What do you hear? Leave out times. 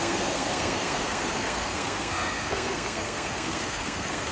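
Fountain jets spraying and splashing down into a pool.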